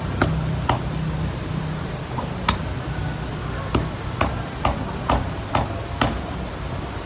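A series of sharp taps, roughly two a second: three near the start, one about two and a half seconds in, then a run of six. Sounds like hand work: a hard object being knocked or struck with a small tool.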